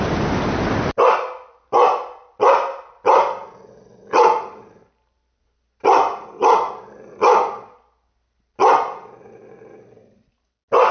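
A steady hiss stops abruptly about a second in. Then a dog barks about a dozen times: short, sharp single barks in uneven groups of two to four with pauses between them.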